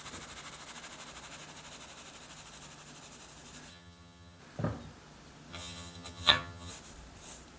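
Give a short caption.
Flour and cocoa powder being sifted through a fine-mesh metal sieve.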